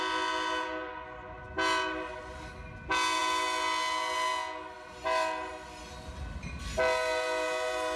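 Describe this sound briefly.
BNSF diesel freight locomotive's air horn.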